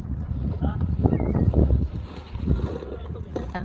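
Wind buffeting the phone's microphone in uneven gusts, with a few faint voices now and then.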